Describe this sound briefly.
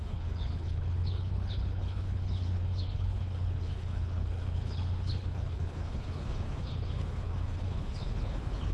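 Car driving in city traffic.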